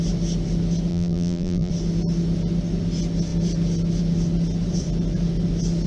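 A steady low hum, with faint soft strokes of a sharp knife cutting slashes into risen bread dough.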